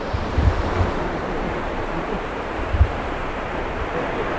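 Surf washing onto a sandy beach, a steady rushing noise, with wind buffeting the microphone a couple of times.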